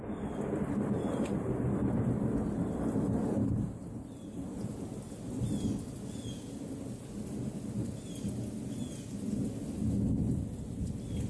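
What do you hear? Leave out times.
Thunder rolling and rumbling over steady rain from a thunderstorm that is moving away.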